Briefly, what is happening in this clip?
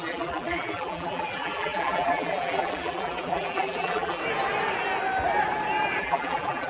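Arena crowd of many voices, with overlapping chatter and shouts and no single clear speaker.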